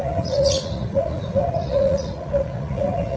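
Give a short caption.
Birds chirping repeatedly.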